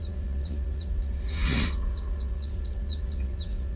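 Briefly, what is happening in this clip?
Newly hatched quail chicks peeping in an incubator.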